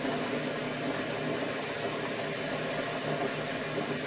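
Craftsman 12-inch metal lathe, built by Atlas, running: its electric motor, drive belts and countershaft spin steadily with an even mechanical whir. The countershaft turns smoothly in new oil-impregnated bronze bushings, the sign that the bearing replacement has cured the heavy wear.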